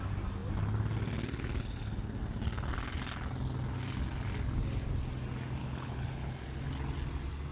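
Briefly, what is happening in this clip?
Diesel engines of stripped-down race combine harvesters running hard over a dirt track: a loud, steady low drone whose pitch shifts as they accelerate and ease off.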